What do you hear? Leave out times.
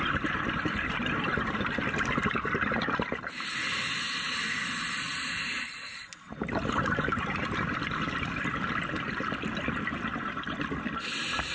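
A scuba diver's regulator breathing underwater in a slow, even cycle.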